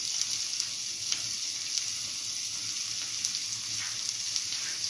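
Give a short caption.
Okra and chickpea-flour fritters sizzling in shallow oil in the cups of a cavity pan: a steady hiss with frequent small crackles.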